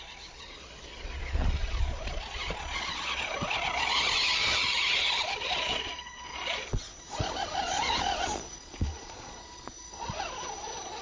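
Axial SCX10 and Wraith radio-controlled rock crawlers climbing a granite boulder: electric motor and gear whine with tyres scrabbling on the rock, loudest about three and a half to five and a half seconds in. Two sharp knocks come later, as the rigs bump against the stone.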